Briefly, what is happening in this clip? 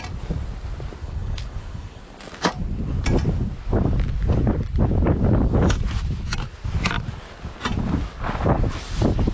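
Footsteps crunching across snow-covered lake ice, with a steel ice spud knocking and jabbing into the ice in many short, irregular strikes.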